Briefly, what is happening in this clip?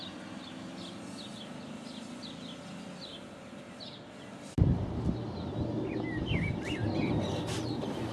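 Small birds chirping repeatedly in the background over a quiet outdoor hum.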